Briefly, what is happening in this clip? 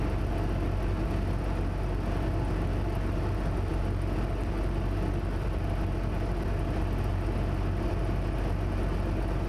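Yak-50's nine-cylinder radial engine (Vedeneyev M-14P) and propeller running steadily in cruise flight, a loud, even drone heard inside the closed cockpit.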